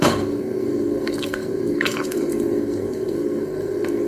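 A spatula stirring a pot of broth with fish and vegetables: one sharp knock against the pot just after the start, then soft liquid squishes and a few light clicks, over a steady low hum.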